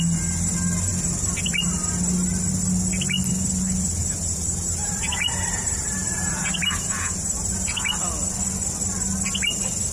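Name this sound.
bulbul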